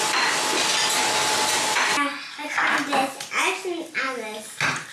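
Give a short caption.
Instant Pot Duo control panel beeping: a quick run of about seven high beeps as its buttons are pressed to set the pressure-cooking time.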